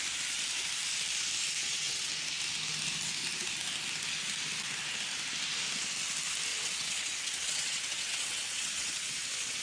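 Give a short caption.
KATO N-scale 211 series electric multiple unit model running on its track: a steady hiss of wheels rolling on the rails.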